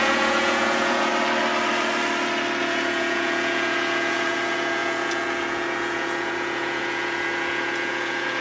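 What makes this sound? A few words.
paramotor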